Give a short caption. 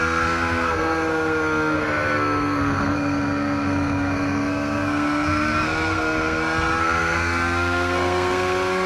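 Sport motorcycle engine heard from an onboard camera, running hard the whole time, its pitch sinking and climbing slowly with the throttle.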